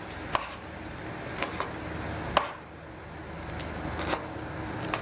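Large kitchen knife chopping on a wooden cutting board: about seven sharp, unevenly spaced strikes.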